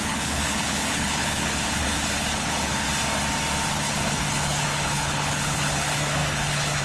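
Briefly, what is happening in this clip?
A Humvee-mounted compressed air foam system spraying: a steady engine hum under the continuous hiss of the foam stream.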